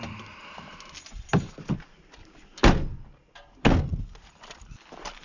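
Knocks and thuds at a pickup truck: the loudest, a door shutting with a heavy thunk, comes a little over two and a half seconds in, with smaller knocks before it and another thud about a second after.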